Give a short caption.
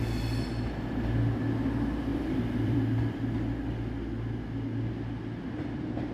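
Diesel train at a station platform, its engine running with a steady low drone.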